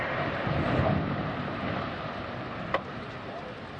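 Low rumble of a tidewater glacier calving, ice breaking from the face and falling into the sea, heard over wind on the microphone. The rumble is heaviest in the first couple of seconds and then eases, with one sharp click about three seconds in.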